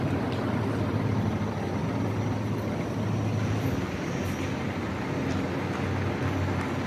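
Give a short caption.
Steady rushing background noise, strongest in the low range, with a few faint clicks.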